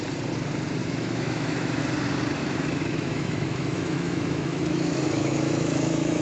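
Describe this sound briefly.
Small motorcycle engine running steadily under way, with road and wind noise.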